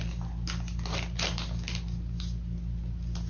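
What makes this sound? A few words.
packaging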